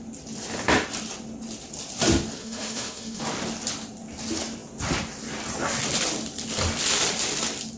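Plastic wrapping crinkling and crackling, with foam packing rubbing and squeaking, as a boxed inverter is pulled out of its packaging. The crackling is irregular and stops abruptly near the end.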